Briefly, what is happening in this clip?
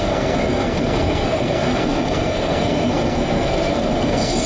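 Loaded freight train passing close by.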